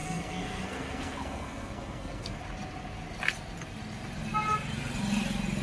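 Steady low rumble of background road traffic, with a sharp click about three seconds in and a short vehicle horn toot a second later.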